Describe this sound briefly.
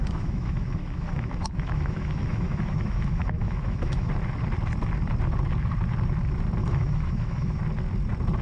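Steady low rumble of wind on the microphone mixed with an e-mountain bike's tyres rolling over a gravel track, with scattered small clicks and rattles.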